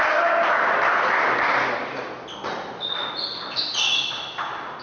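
Audience applause dying away over the first two seconds, then a plastic table tennis ball bouncing several times with short, high pings.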